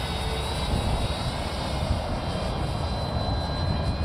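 Motor and propeller of a 3D-printed RC model plane flying overhead, heard as a thin, steady high whine that climbs a little, under a heavy low rumble of wind on the microphone.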